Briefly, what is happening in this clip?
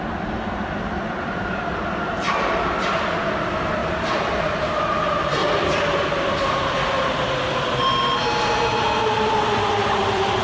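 Sapporo Municipal Subway Toho Line rubber-tyred train pulling into an underground station, slowing as it comes. Its whine falls steadily in pitch and grows louder as the train nears.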